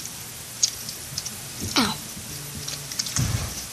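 Handling noise: scattered light clicks and rustles, with a short sound falling in pitch about two seconds in and a low thump near the end.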